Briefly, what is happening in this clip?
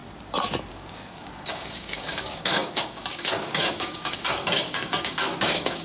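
Stir-frying rice in a wok.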